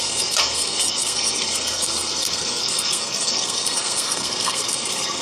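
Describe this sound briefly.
T-bone steak sizzling on the hot ridged plate of an electric contact grill, a steady hiss that slowly fades, with a few sharp clicks.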